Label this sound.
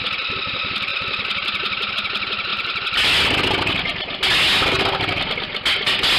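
lawn tractor engine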